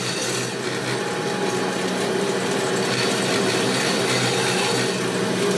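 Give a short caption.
Bandsaw running and cutting into a thick wooden block, the steady hum of the saw under the rasp of the blade in the wood, which swells and eases several times as cuts are made and backed out.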